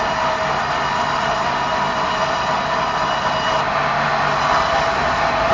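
Large sawmill band saw running with a steady whine, while a squared meranti beam is fed along the rollers to the blade.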